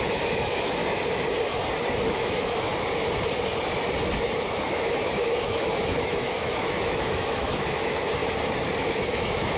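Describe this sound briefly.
Indian Railways passenger coaches running past at speed close by.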